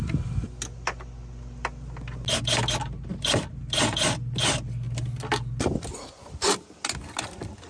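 Clattering and scraping as plastic battery-tray parts and tools are handled and set in place in a boat's battery compartment, with a run of sharp clicks and knocks in the middle. A steady low hum runs underneath and stops about six seconds in.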